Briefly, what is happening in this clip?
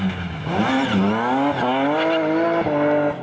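Rally cars driven hard one after another, engines revving high and dropping back with each gear change.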